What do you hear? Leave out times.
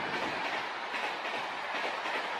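Train running past with a steady rumble and clatter.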